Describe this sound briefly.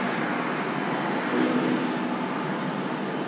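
Three 90 class diesel-electric locomotives, each with an EMD 16-710 sixteen-cylinder two-stroke engine, approaching and passing beneath, their engine drone growing steadily louder.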